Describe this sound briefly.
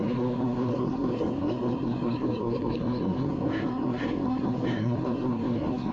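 Forced-air incubator humming loudly and steadily, with newly hatched chicks peeping in several short runs of quick high notes.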